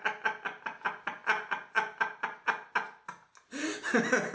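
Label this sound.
laughter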